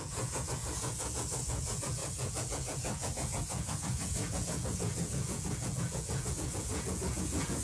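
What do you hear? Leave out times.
Train running, with a heavy low rumble and a fast, even rhythmic beat.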